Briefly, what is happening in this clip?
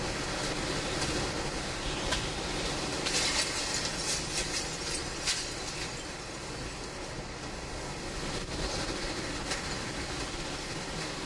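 Hurricane-force wind and driving rain of a Category 3 hurricane's eyewall blowing steadily, a continuous train-like roar.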